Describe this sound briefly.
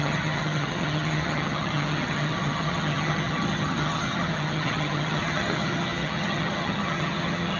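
JCB 3DX backhoe loader's diesel engine running steadily while its backhoe arm digs.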